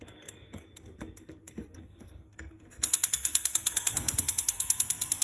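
Gas hob burner's electric spark igniter clicking rapidly, about a dozen sharp clicks a second, to light the burner. This starts about three seconds in, after a few scattered light clicks and knocks.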